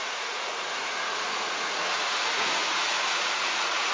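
Handheld hair dryer running, a steady rush of blown air, as it blow-dries curly hair to stretch out the curl pattern.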